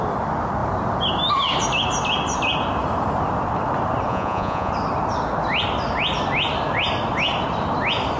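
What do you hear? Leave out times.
Songbirds singing over a steady background hiss.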